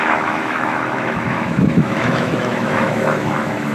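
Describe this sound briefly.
Aerobatic display aircraft flying past, a steady engine drone made of several held pitched tones.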